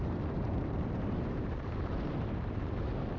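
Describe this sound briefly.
Loud wind rushing over a skydiver's body-worn camera microphone as he flies his parachute canopy.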